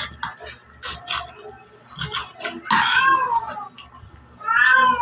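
Domestic cat meowing twice, each a long call that falls in pitch, about three seconds in and again near the end, with scattered short clicks and taps between.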